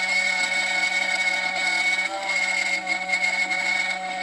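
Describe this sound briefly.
Sec-9 computerized key-cutting machine milling a high-security key blank: a steady whine from its spindle and end-mill cutter, with several louder stretches of cutting.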